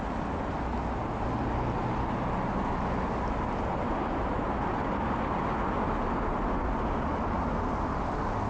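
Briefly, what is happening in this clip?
Road traffic on a multi-lane road, with cars passing alongside, heard from a moving road bike over a steady rush of wind on the microphone.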